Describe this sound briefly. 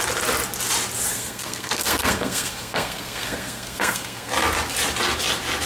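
Long knife sawing back and forth through a firm dry-cured capocollo on a wooden cutting board: irregular rasping strokes through the hard outer casing and meat, with several sharp clicks.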